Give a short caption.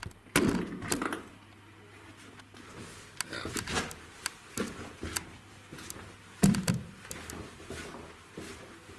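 Scattered clicks and knocks of a handheld camera being moved about and set down.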